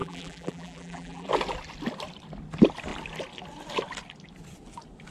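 Small, irregular splashes and dribbling water as a hooked crappie thrashes at the surface while being reeled in, the sharpest splash about two and a half seconds in.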